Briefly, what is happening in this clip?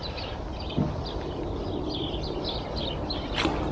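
A few sharp knocks and rustles from the rod and reel being handled while a hooked pike is played, over background bird chirping.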